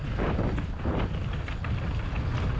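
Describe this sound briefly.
Wind rushing over a GoPro's microphone as a mountain bike descends a dirt trail, a constant low rumble. Irregular crunches and clatters come from the tyres and bike over the ground.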